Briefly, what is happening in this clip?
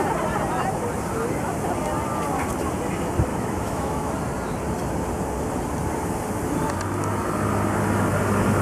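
City street ambience.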